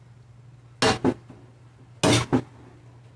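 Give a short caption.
Metal spatula scraping and knocking against a wok while stir-frying bitter gourd and egg: about a dozen short, irregular strokes with pauses between them.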